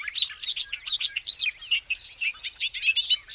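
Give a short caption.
Bobolink singing: three long runs of its rapid, jumbled, high notes, with quieter stretches between them.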